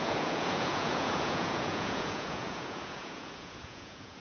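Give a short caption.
Ocean surf.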